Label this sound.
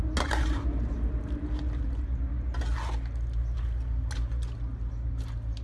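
spatula on wok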